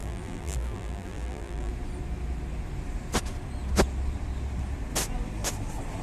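Low steady rumble of an Alstom Citadis 405 tram at a street stop, mixed with road traffic, with four sharp clicks around the middle, the second the loudest.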